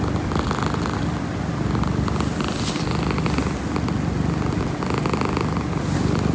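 A domestic cat's loud, rumbling motorboat purr, swelling with each breath about every two seconds. The owner wonders whether it is purring or snoring while awake.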